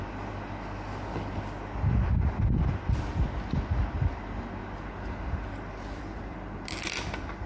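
Handling noise from hands working a plush toy close to the microphone: a run of dull low bumps about one and a half to two and a half seconds in, and a short scratchy rub of fur near the end.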